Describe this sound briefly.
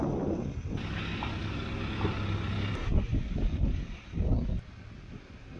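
Wind buffeting the microphone in gusts, with a tractor engine running low underneath.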